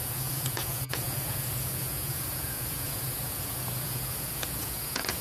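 Forest ambience: a steady high-pitched insect drone over a low hum, broken by sharp clicks about a second in and a quick pair near the end.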